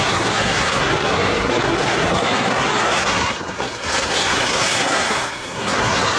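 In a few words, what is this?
wind and skis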